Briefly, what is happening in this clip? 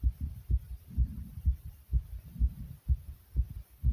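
Human heartbeat pounding hard.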